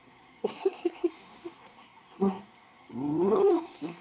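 Pet dog vocalizing: four quick yips about half a second in, a single bark, then a longer call of about a second near the end.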